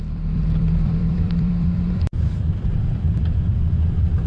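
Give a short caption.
Engine and road noise heard from inside a moving vehicle.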